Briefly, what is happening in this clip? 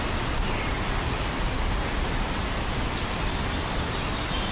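Wind moving through a field of grain, a steady rustling hiss, with gusty low rumble of wind buffeting the microphone.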